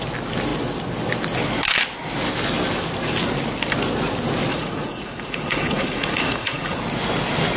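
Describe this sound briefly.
Dissecting instruments and gloved hands working tissue on a stainless steel dissection tray: faint rustling and scattered small clicks.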